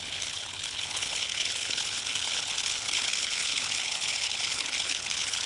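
Small plastic wheels of a toy doll stroller rolling over rough asphalt, giving a steady high rattle.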